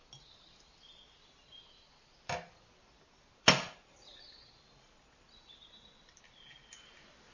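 Two sharp knocks about a second apart, the second much louder, over faint high bird chirps in the background.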